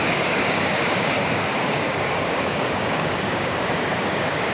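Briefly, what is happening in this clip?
A fast, turbulent mountain river rushing, heard as a steady wash of noise.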